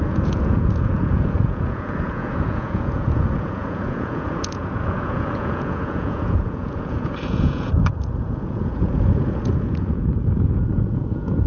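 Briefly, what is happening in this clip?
Boeing 767-300 jet engines heard from outside as the airliner rolls out along a snowy runway after landing: a steady rumble with a few faint clicks.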